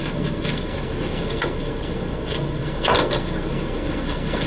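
Butcher's twine being pulled and cinched around a trimmed beef chuck roast by gloved hands: quiet handling noise, with a short sharp rasp about two and a half seconds in and a couple of smaller ones around it.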